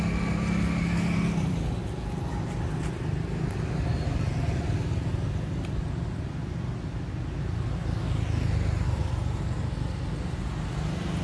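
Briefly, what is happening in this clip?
Road traffic going by: engines of cars, a bus and motorbikes passing, over a steady low rumble.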